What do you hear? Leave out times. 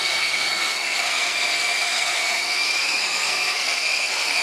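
Belt sander running at speed with a piece of metal held against the belt, grinding it and throwing sparks: a steady high whine over a grinding hiss.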